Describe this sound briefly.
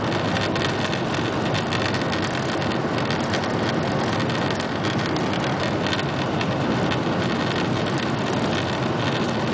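Steady jet engine noise of a Boeing 737-800's CFM56 turbofans with airframe and runway rumble, heard from inside the passenger cabin while the airliner rolls along the runway.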